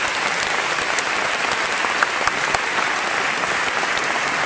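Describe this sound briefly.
Audience applauding steadily: dense, even clapping with a few sharper single claps standing out.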